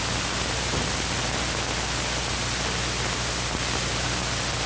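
Steady hiss with a low hum underneath, the background noise of an old film soundtrack, with one faint tick a little before three and a half seconds in.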